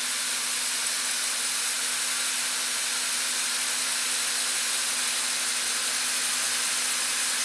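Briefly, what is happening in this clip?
Large Sanzen band sawmill running steadily, a high rushing machine noise over a faint low hum, as the carriage feeds a monkeypod slab toward the blade.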